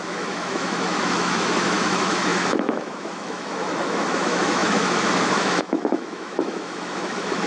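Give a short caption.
Road traffic noise swelling and fading as vehicles pass.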